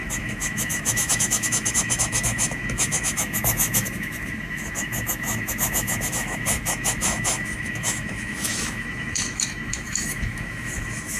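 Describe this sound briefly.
Coloured pencil scratching on paper in rapid back-and-forth shading strokes.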